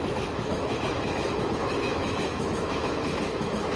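Passenger train running through a station at high speed without stopping: a steady rumble of the coaches with rapid wheel clatter.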